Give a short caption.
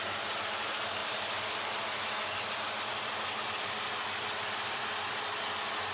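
A 600-plus horsepower crate Hemi V8 in a 1965 Dodge Coronet running steadily at idle.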